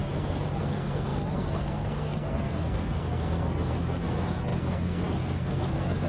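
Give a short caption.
Motorcycle engine running at road speed under a steady rush of wind over the microphone; the engine note steps to a new pitch a few times as the speed changes.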